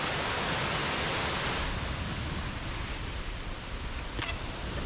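Rain-swollen beck pouring down a waterfall, a loud steady rush of water. About two seconds in it cuts to wind buffeting the microphone, a low gusty rumble, with a few sharp clicks near the end.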